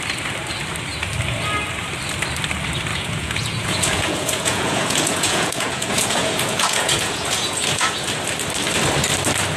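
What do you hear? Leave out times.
Hailstorm: a steady hiss of rain with the sharp ticks of hailstones striking the ground.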